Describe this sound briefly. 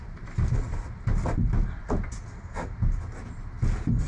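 Irregular knocks, clicks and clatters of hands-on work.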